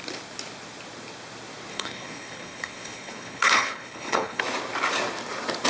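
Handling noise as a small plastic power adapter is set down on a wooden table with a sharp knock about three and a half seconds in. Hands then rummage in a cardboard box, with smaller knocks and a second sharp knock near the end.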